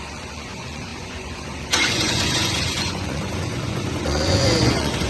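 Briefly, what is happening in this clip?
Suzuki LT80 mini ATV's small two-stroke single firing up.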